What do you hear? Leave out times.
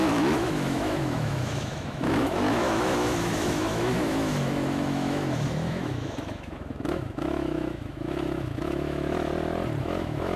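Motocross motorcycle engine heard from the rider's onboard camera, revving up and down as the bike rides a dirt track.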